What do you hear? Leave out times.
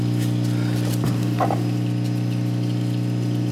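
Steady low hum with a few soft clicks and knocks from parts being handled.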